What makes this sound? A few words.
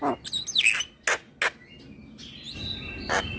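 myna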